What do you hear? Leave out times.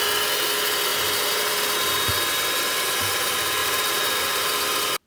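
Electric hand mixer running at speed in a bowl, its motor whining steadily as it beats eggs and sugar into a thick, white, snow-like foam for a génoise sponge.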